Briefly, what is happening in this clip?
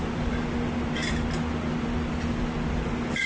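Ice clinking in a metal tumbler as it is tipped up to drink.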